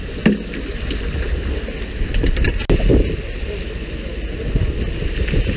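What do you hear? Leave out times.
Wind and water noise on a small open fishing boat at sea.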